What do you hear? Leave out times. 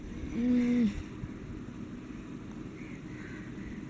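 Steady low background rumble.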